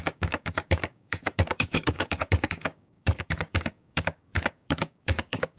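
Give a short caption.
Keyboard typing: rapid, irregular key clicks in runs broken by short pauses.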